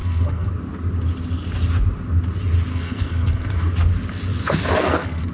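Fishing reel being cranked under the load of a hooked fish, its gears whirring and ratcheting over a steady low hum.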